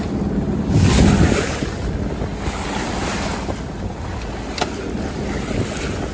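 Wind buffeting the microphone and sea water washing along the hull of a sailboat underway, with a louder surge of water about half a second in.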